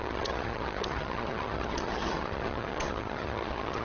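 Small clicks and light crinkles of plastic packaging being worked open by hand as a mascara is unboxed, scattered irregularly over a steady hiss.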